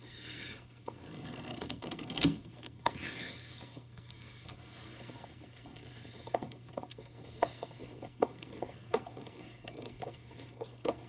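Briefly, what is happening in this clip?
Scattered light clicks, taps and rustling of hand work at a refrigerator door's bottom hinge and water line: a nut driver on the hinge's hex head screws, and a towel being handled. A steady low hum runs underneath.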